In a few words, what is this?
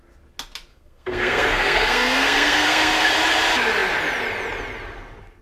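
blender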